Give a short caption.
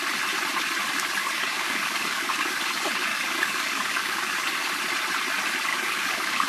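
Steady rush and trickle of a small forest stream running over rocks.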